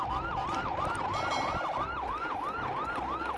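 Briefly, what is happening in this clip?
Yelp-style siren.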